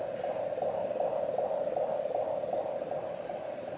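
Halo bassinet's built-in soothing sound playing faintly: a steady, mid-pitched hum with a fine, even flutter.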